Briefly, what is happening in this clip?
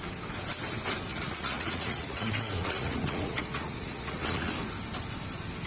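Hitachi Zaxis 210 excavator's diesel engine running steadily, with the bucket crunching and scraping over crushed stone as it levels it, giving irregular knocks and grinding over the engine.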